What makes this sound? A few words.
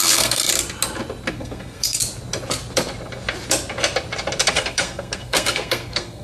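socket wrench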